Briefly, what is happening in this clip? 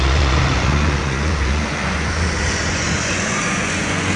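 A heavily loaded sugarcane truck's diesel engine runs with tyre noise as the truck pulls away, the sound fading steadily as it goes.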